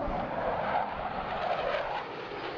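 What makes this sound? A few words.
jet aircraft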